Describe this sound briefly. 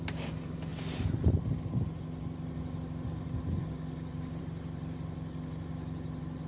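A steady low mechanical hum, like an engine running, holding two steady low tones throughout.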